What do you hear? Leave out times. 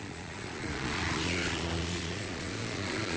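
Roadside traffic noise.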